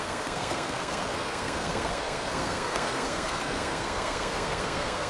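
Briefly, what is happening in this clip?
Heavy rain pouring steadily, a dense even hiss.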